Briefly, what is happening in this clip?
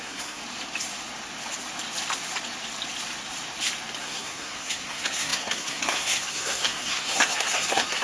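Steady rush of flood-irrigation water across a yard, with dogs splashing and wading through the shallow water.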